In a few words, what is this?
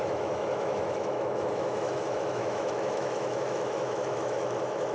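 model train sound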